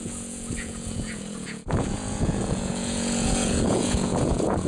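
Small engine of a youth ATV running. About one and a half seconds in it becomes suddenly much louder and closer, with its pitch rising and falling as it is revved.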